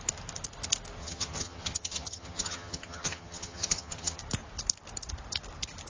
Soundscapes > Nature
Ice melting, a dripping icicle, a snowy crunch